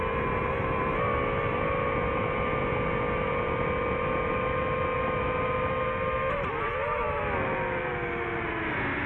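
FPV quadcopter's electric motors and propellers whining at a steady pitch over a rushing hiss. The pitch wavers briefly about six and a half seconds in, then slides steadily lower toward the end.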